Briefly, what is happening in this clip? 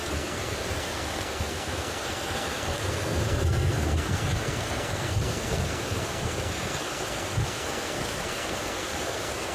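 Heavy thunderstorm: steady heavy rain with thunder.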